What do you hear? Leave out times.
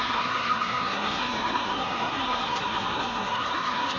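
Fiat 480 tractor's three-cylinder diesel engine running steadily while it powers a tube well turbine pump through a long PTO drive shaft. A steady high whine runs over the engine sound.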